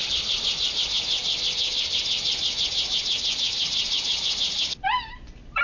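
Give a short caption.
Animal sounds.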